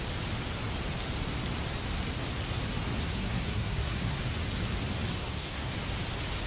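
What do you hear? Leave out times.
Steady rain with low rolling thunder.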